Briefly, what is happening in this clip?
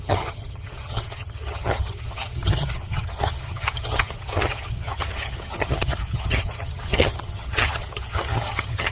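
Footsteps of a person walking at an unhurried pace, with a steady high drone of insects behind.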